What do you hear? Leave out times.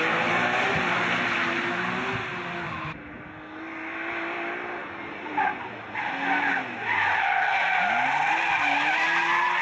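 BMW M3 E46 drifting: the engine revs rise and fall as the tyres squeal through each slide. This comes in three loud passes.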